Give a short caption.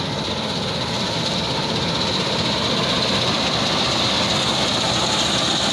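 Sperry-New Holland combine harvester running as it cuts rice: a steady din of engine and threshing machinery with a high whine.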